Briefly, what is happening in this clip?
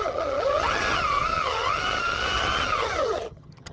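Husqvarna T540i battery chainsaw cutting a dead birch limb in bursts.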